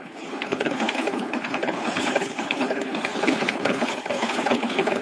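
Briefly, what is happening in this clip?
Leica Jung 820 Histocut rotary microtome being cranked fast by hand, its mechanism giving a rapid, rhythmic clicking as it trims sections off a paraffin block to reach the tissue.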